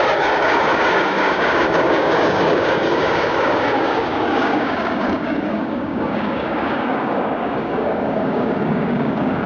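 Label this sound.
jet engine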